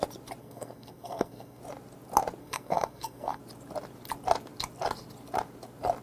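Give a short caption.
A person chewing a mouthful of raw horned turban sea-snail meat, close to the microphone.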